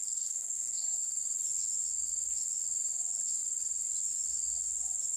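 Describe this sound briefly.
Steady, high-pitched insect chorus: a continuous shrill drone from insects in the vegetation, unbroken throughout.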